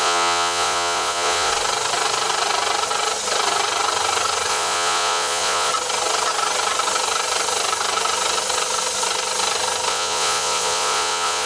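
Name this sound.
grinding mill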